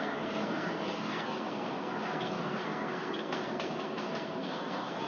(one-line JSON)
{"title": "Bu Halimas Tomb, New Delhi, India - 02 Bu Halimas Tomb", "date": "2016-01-11 09:44:00", "description": "Morning soundscape: birds, workers, distant trains etc.\nZoom H2n + Soundman OKM", "latitude": "28.59", "longitude": "77.25", "altitude": "217", "timezone": "Asia/Kolkata"}